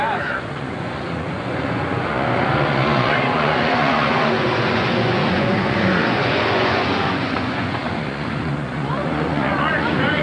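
Dirt-track stock cars' engines running on the track together: a steady drone whose pitch slowly rises and falls as the cars circle.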